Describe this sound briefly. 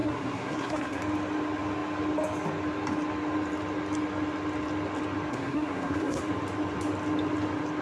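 Steel spoon stirring water into a thick mashed chickpea-and-potato ragda in a nonstick pan: soft wet squishing with a few sharp clicks of the spoon against the pan, over a steady hum.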